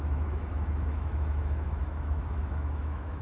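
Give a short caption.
Steady low hum.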